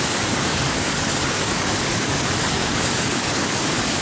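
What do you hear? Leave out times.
Small waterfall cascading over boulders into a rock pool: a steady, unbroken rush of falling water with a strong hiss.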